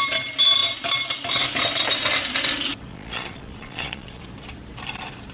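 Kitchen tap running into a stainless steel sink while a cold bag is rubbed under it, with a string of sharp, ringing clinks. About three seconds in it cuts to a much quieter stretch of faint, soft knocks.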